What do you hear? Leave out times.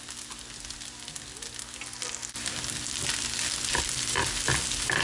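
Rice frying and sizzling in a stainless steel pan, with a wooden spatula scraping and knocking against the pan as the rice is stirred and tossed.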